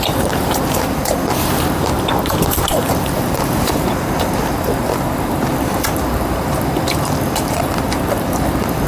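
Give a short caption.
A man eating crab up close: chewing and sucking.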